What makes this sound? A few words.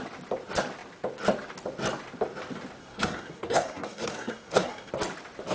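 knife carving wood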